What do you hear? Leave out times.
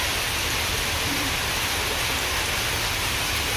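Steady rain falling on a waterlogged yard, splashing into standing water.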